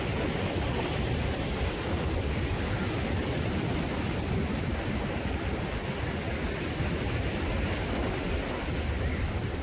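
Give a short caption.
Small waves breaking and washing up the sand: a steady rush of surf, with indistinct voices of beachgoers mixed in.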